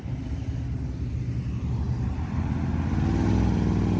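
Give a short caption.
Several cars driving past one after another, with a low engine rumble throughout.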